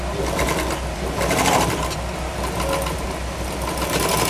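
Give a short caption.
Pegasus DC-1S small overlock machine running, stitching and trimming a fabric edge as a test of its newly replaced and set blades.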